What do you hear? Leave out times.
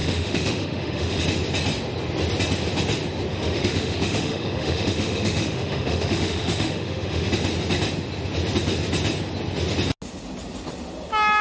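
HO scale model freight train of container flat wagons running on plastic sectional track, its wheels clicking rhythmically over the rail joints, loud and close.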